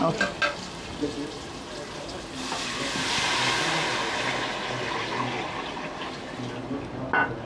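Tamarind water poured into a pot of hot frying masala sizzles, starting about two and a half seconds in and slowly fading. Near the end, a metal ladle clinks once against the pot.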